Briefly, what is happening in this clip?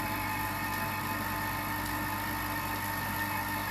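Silvercrest Monsieur Cuisine Edition Plus kitchen machine's motor running its kneading program on dough.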